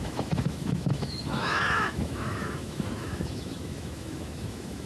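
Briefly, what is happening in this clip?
Zebra stallions fighting.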